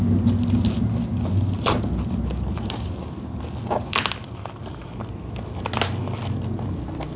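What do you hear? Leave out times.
Utility knife slitting packing tape on a parcel, with sharp rips and crackles of tape and cardboard being torn open, scattered irregularly.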